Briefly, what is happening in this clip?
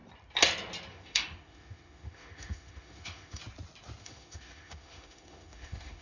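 Horses' hooves.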